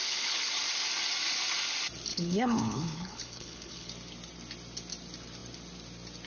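Breaded chicken deep-frying in a pot of oil: a steady sizzle that stops abruptly about two seconds in, leaving faint crackles and a low hum.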